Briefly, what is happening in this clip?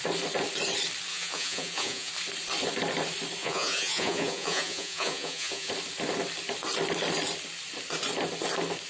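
Metal spoon stirring and scraping a bitter gourd and grated coconut thoran around a wide metal pan, with repeated uneven scrapes against the pan over a steady sizzle of the steaming mixture, stirred so it does not stick.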